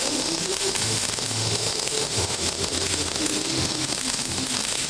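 Several ground fountain fireworks hiss steadily as they spray sparks, the hiss thick with fast small crackles from the crackling stars they throw out.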